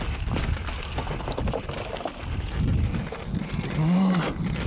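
Mountain bike riding down a rough trail: scattered rattles and sharp knocks over a steady low rumble of wind on the microphone. A short low pitched sound about four seconds in.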